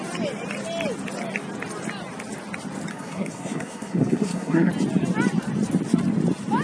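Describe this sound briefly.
Distant voices of players and spectators calling and shouting across a soccer field during play, in short rising-and-falling calls.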